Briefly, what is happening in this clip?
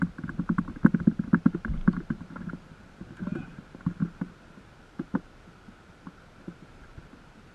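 Scattered knocks and handling clatter in a small fishing boat.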